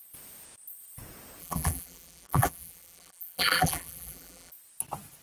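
A few faint, scattered clicks from a computer keyboard and mouse, in small groups, while a command is copied from a text editor and pasted into a terminal.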